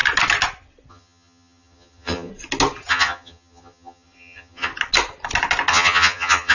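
Typing on a computer keyboard in three short bursts of rapid keystrokes, with pauses between them.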